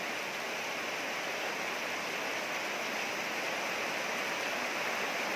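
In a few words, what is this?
rain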